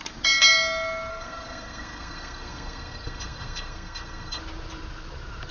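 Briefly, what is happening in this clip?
Steady city street and traffic noise.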